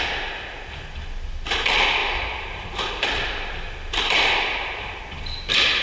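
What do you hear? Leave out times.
Squash rally.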